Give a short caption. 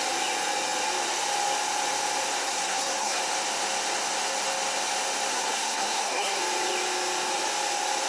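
Denford Orac CNC lathe running a roughing cycle: a steady spindle-motor whine over a hiss.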